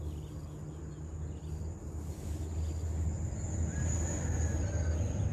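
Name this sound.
vehicle engine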